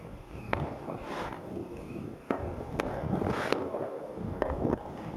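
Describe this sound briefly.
Aerial firework shells bursting at a distance: a run of irregular sharp bangs, with a hissing crackle from the bursts in between.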